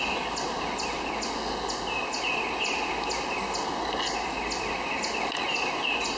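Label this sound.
songbird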